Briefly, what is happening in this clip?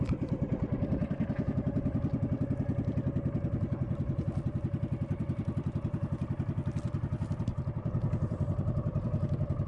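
A motor boat's engine running steadily under way, its fast, even firing pulses loud and unbroken.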